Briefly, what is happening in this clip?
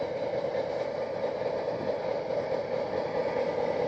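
Diesel locomotive hauling a train of passenger carriages passing by.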